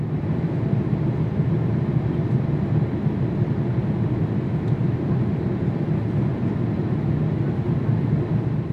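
Steady low rumble of an airliner in flight heard from inside the cabin: engine and airflow noise, fading in at the start.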